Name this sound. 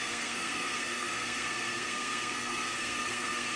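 blender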